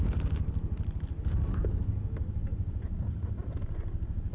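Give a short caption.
Motor scooter engine running at idle, a steady low pulsing rumble that swells a few times, with rustling, scraping and clicks from handling close to the microphone.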